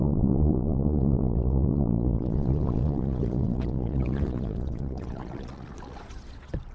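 Low rumbling wind buffeting the microphone over water, fading steadily through the second half and leaving light splashes and drips.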